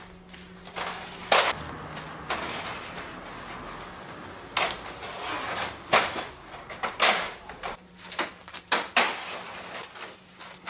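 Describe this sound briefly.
Roof tiles clinking and clattering as they are lifted, carried and stacked against each other: a run of sharp knocks at irregular intervals.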